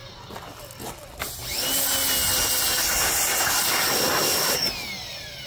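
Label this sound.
pressure washer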